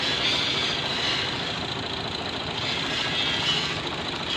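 New Holland Ghazi (Fiat) tractor's three-cylinder diesel engine idling steadily.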